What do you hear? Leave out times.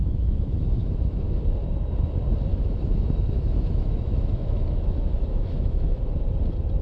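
Airflow in flight buffeting the microphone of an action camera on a selfie stick during a tandem paraglider flight: a steady low rumble of wind noise.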